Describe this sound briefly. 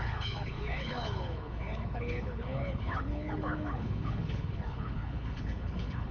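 Busy street crowd: many overlapping voices talking and calling out over a steady low rumble of traffic. Scattered short knocks and clatter come from metal stall frames being taken down.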